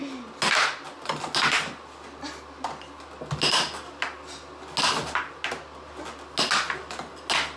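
Air hockey puck and mallets clacking during a fast rally: sharp hits at irregular intervals, several coming in quick pairs as the puck strikes a mallet and then the table rail.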